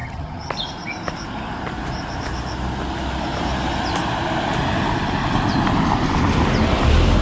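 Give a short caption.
A road vehicle approaching.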